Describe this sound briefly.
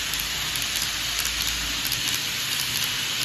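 Kato N-gauge 683 series 4000 model train running along the layout track: a steady hiss of small wheels on rail with fine clicking.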